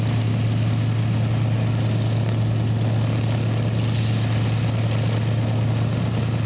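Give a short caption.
Two-seat Spitfire's Rolls-Royce Merlin V12 engine running steadily on the ground with the propeller turning, a loud, even low drone.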